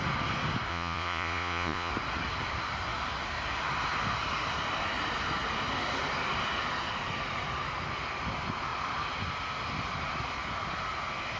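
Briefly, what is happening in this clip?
Twin turbofan engines of an Embraer E-Jet running on the runway: a steady low rumble with a faint thin whine, slowly fading as the jet rolls away.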